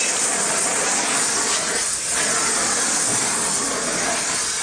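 Gas torch flame hissing steadily while it heats a stuck front suspension control-arm bolt to free it, with a brief dip about two seconds in.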